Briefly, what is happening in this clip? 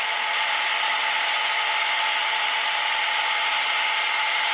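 Metal lathe running steadily while its tool takes a lengthwise cut along a cast aluminium bar: a steady machine whine with cutting hiss.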